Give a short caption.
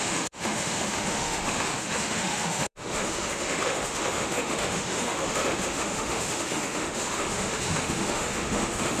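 Heavy rain pouring down steadily.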